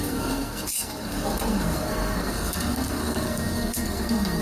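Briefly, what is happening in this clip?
Food sizzling steadily on a flat-top griddle, with several sharp metal clinks and scrapes of a spatula or utensils against it.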